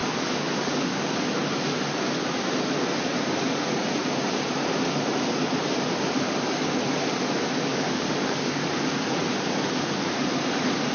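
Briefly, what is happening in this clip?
Sheet-fed printing press running at speed, a steady, dense machine roar with a faint high whine coming and going.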